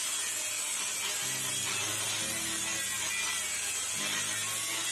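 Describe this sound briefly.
Angle grinder with an abrasive disc cutting through steel plate: a steady, high grinding hiss.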